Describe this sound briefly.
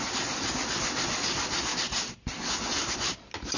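Hand brush scrubbing crumbling old foam backing off a headliner board.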